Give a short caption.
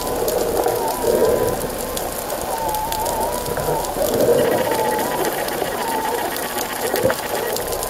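Muffled underwater sound picked up by a camera in its housing: a faint wavering whine and irregular soft swells, with a few brief clicks.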